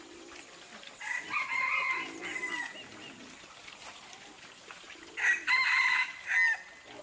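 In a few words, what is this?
rooster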